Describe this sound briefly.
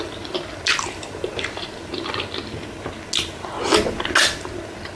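Close-miked chewing of pork pepper soup and garri fufu eaten by hand: irregular wet mouth smacks and clicks, a few of them sharply louder.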